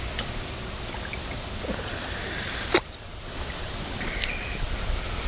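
Steady outdoor background noise with one sharp click about halfway through.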